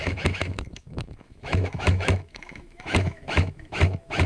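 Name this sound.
footsteps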